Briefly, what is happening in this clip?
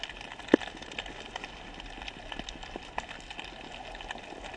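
Underwater ambience on a shallow rocky reef, heard through an underwater camera: a steady hiss scattered with sharp clicks and crackles.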